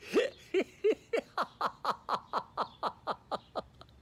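A man laughing in a long, rapid run of 'ha' pulses, about four a second, opening with a louder burst: the deliberate, sustained laughing of laughter yoga.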